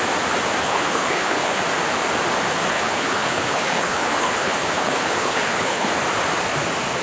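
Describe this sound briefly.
Mountain stream rushing over rocks.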